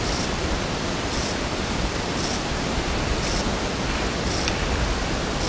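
Steady outdoor background noise with no distinct event, and a faint high hiss that pulses about once a second.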